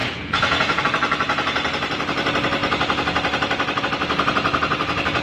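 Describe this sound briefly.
Single-drum road roller's diesel engine running steadily.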